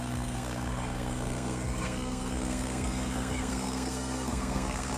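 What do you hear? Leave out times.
Tractor's diesel engine running hard and steadily under heavy load, hauling a train of soil-filled trailers. Its drone holds a steady pitch with slight rises and falls.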